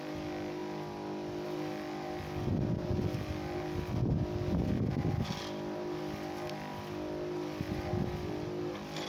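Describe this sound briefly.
Electric knapsack sprayer's pump motor running with a steady hum.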